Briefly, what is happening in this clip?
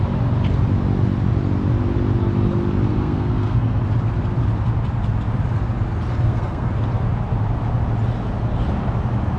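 Street traffic: a steady rumble of passing vehicles.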